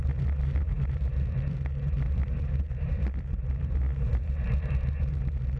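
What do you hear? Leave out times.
Steady low rumble of wind buffeting a bicycle-mounted camera's microphone as the rider moves along the road.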